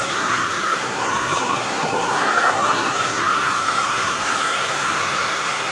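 Steady mechanical hum and hiss with a constant high whine running through it, like machinery or a motor running in a factory room.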